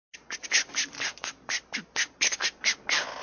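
Trading cards being handled and shuffled: an irregular run of about a dozen short scratchy clicks and rustles.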